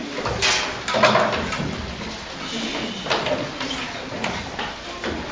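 Footsteps, shuffling and scattered knocks as a group of children moves about, with brief murmured voices among them.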